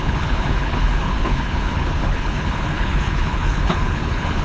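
Steady low rumble and hiss of an airliner cabin, with one light click about four seconds in.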